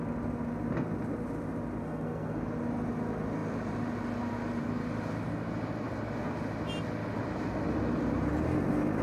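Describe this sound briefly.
Diesel engines of a Sumitomo hydraulic excavator digging and a small crawler dump truck running together.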